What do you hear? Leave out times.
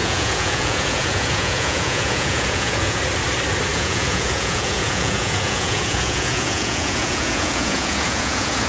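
Waterfall and stream water rushing steadily.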